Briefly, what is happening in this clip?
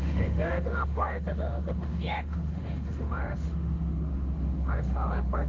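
Car interior noise while driving on a wet road in rain: a steady low engine and tyre drone.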